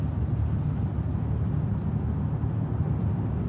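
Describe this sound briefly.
Steady road noise of a vehicle cruising at highway speed on wet pavement, heard from inside the cab: a low engine and road drone under a hiss of tyres on the wet road.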